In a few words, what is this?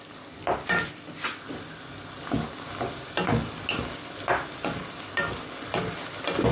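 stirring pot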